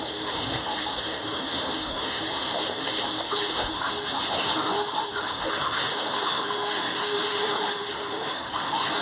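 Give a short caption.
Dishwasher running, heard from inside the tub: a steady rush of water churning in the sump, with a faint motor hum underneath from the circulation pump.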